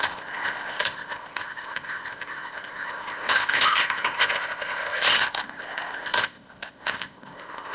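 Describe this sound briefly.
Marbles rolling through the translucent plastic funnels and spiral tracks of a marble run: a steady rolling whir broken by sharp clacks as marbles drop and strike the pieces.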